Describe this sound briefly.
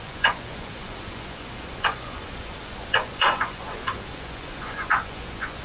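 Scattered light metallic clicks and taps of a small steel bracket and bolts being test-fitted against a truck's brake pedal lever, about eight in all.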